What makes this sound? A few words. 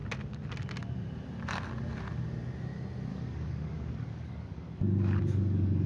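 rumble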